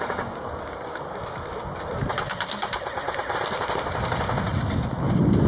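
A burst of airsoft gunfire, a rapid string of sharp clicks lasting under a second, a little past two seconds in. Near the end a low rumble of wind on the microphone grows louder.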